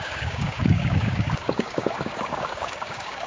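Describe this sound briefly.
Small mountain stream running and trickling over stones, with occasional low rumbles.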